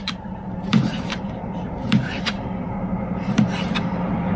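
Knife chopping through a skinless smoked sausage onto a plate: a handful of short, sharp taps, unevenly spaced, as each slice is cut.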